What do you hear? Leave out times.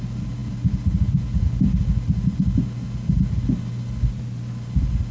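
Computer keyboard being typed on in irregular runs of soft, dull taps, over a steady low hum.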